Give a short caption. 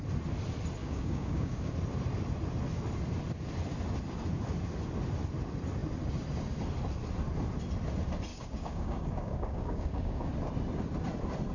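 Freight train cars (boxcars and covered hoppers) rolling past close by: a steady loud rumble of wheels on rail with repeated clicks as the wheels pass.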